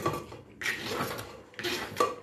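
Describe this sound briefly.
Kitchen knife chopping napa cabbage on a plastic cutting board, with the blade scraping the cut pieces across the board.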